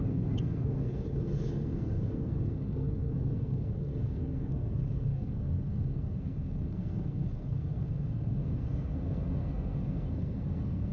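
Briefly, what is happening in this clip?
Car driving: a steady low rumble of road and engine noise.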